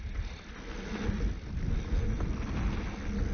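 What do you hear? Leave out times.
Wind rushing over the microphone of a handlebar-mounted camera and tyres rolling on loose dirt as a mountain bike rides a pump track. The noise swells and dips as the bike goes over the rollers.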